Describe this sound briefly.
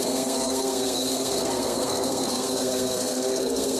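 Film soundtrack: a sustained chord of several held pitches under a high, rapidly pulsing insect-like trill.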